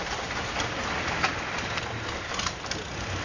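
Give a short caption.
Long-tail boat engine running steadily under way, with water rushing and splashing along the hull.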